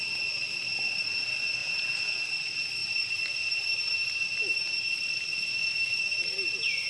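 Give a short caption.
Steady, high-pitched insect trill running unbroken through the forest air.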